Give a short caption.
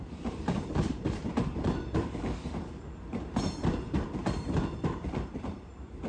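Seoul Subway Line 1 electric commuter train rolling over jointed rails, its wheels clattering in repeated groups of clacks as each set of wheels crosses the rail joints.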